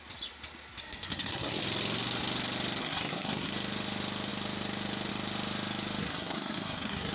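Old ride-on lawn mower's engine cranked over and catching about a second in, then running steadily.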